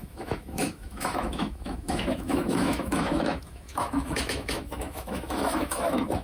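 A Pomeranian rummaging in a cardboard box of chew sticks and balls: faint, irregular rustling and light clicks of sticks shifting against the cardboard, with a louder bump near the end.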